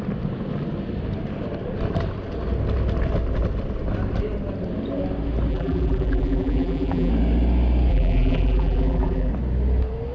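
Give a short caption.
Riding noise from a Zero 9 electric scooter: wind rumbling on the chest-mounted camera's microphone over tyre and road noise.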